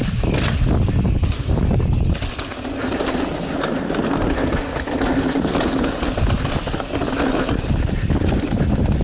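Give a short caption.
Mountain bike ridden down a dirt trail: tyre noise and the bike rattling over rough ground, with wind buffeting the microphone.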